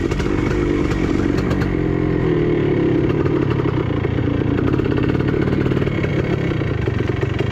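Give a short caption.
Dirt bike engine running continuously at varying revs while the bike is ridden along a rocky woodland trail, heard from the bike itself.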